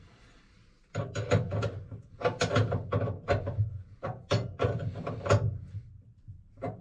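Small metal wrench clicking and clinking against a brass faucet fitting as the stem nut is turned back down: a run of sharp, irregular metallic clicks starting about a second in.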